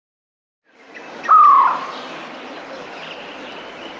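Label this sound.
junglefowl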